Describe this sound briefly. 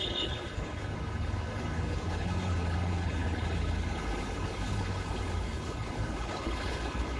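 Street traffic running steadily, with a few short car-horn toots.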